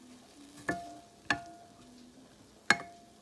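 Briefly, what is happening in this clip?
A wooden spatula stirring and lifting cooked green beans in a pan.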